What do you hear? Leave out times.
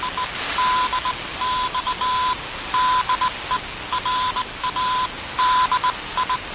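Morse code: a single tone of about 1 kHz keyed in short and long beeps, played in a shortwave broadcast and heard through an AM receiver over steady shortwave hiss.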